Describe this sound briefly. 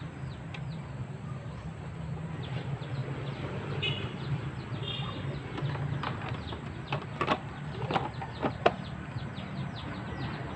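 Yard ambience of birds chirping rapidly and chickens clucking.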